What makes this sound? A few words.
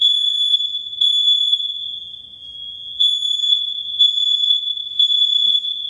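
smoke alarm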